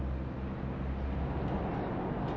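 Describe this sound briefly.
City street traffic: cars running and passing.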